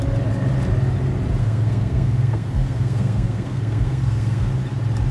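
Steady low rumble of a sailing catamaran motoring under way, its sails not yet up.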